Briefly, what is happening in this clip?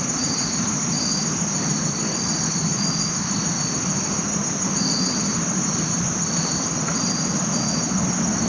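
Insect chorus in woodland.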